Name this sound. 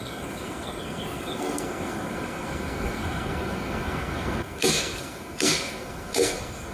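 axe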